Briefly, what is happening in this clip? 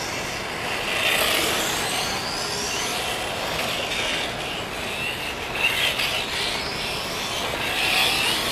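A 1/10 scale electric RC car's brushless motor and belt drive whining, the pitch rising and falling over and over as the throttle is worked, with the motor running sensorless (its sensor cable unplugged).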